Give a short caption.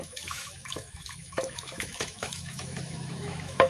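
Water splashing and dripping, with many scattered clinks and knocks, some briefly ringing, as from handling a bowl or pot.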